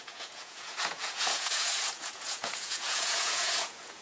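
Cardboard box and plastic packaging rustling and scraping as the contents are pulled out. There are a few sharp clicks, then two longer crinkling stretches, with a sheet of bubble wrap coming out near the end.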